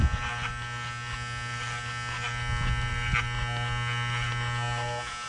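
Corded electric dog-grooming clippers running with a steady buzz, trimming the fur on the underside of a dog's paw. A low bump sounds just after the start, and the buzz dips briefly near the end.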